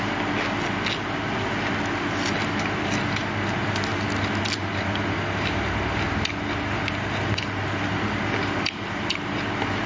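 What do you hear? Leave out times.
Steady hum and hiss with scattered small clicks and crackles of chewing and of fingers handling food.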